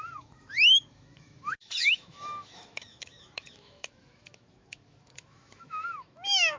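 Indian ringneck parakeet giving a string of quick rising whistles and chirps, the loudest about half a second in, then two harsher calls near the end.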